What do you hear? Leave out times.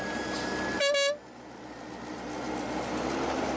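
Diesel semi-truck pulling a long trailer drives across a gravel lot, its engine pitch rising and falling as it pulls away and accelerates.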